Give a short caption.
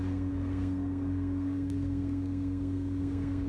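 A steady low hum holding one unchanging tone, with a few faint ticks.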